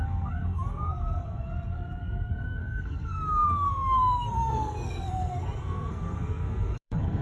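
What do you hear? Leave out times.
Emergency vehicle sirens.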